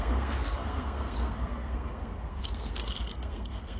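Dry cat kibble rattling and crunching as it is scooped and poured from a plastic scoop onto paving stones, the crackly clicks bunching up in the second half, over a steady low background rumble.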